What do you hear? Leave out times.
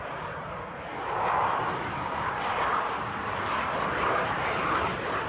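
Dassault Rafale fighter jet flying past, its twin turbofan engines making a loud jet roar that swells and dips in level as it goes.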